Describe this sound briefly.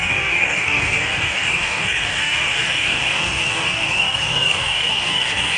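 Homemade can-built turbojet engine running with flame at the exhaust: a steady jet roar with a high whine that slowly rises in pitch.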